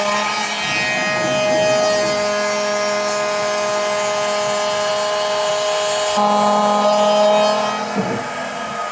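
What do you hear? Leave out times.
CNC router spindle driving a face-milling (surfacing) cutter across a wooden block to plane about 1 mm off the top. It gives a steady high whine with a rasping cutting noise throughout.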